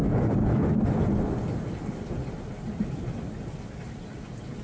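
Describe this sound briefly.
Thunder rolling.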